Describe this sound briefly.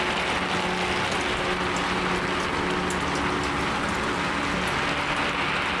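Steady rain falling: an even hiss with a few sharper drop ticks scattered through it.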